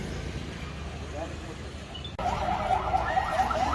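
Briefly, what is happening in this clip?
Outdoor street noise with a steady low hum.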